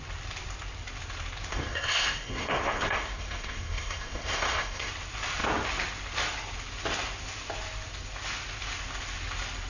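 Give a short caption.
Food sizzling in a wok as it is stir-fried, with a wooden spatula scraping and knocking against the pan.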